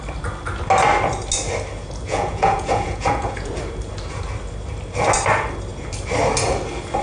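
A raccoon eating porridge from a plastic bowl on a high-chair tray. The bowl clatters and knocks against the tray several times, the loudest knock about half a second in.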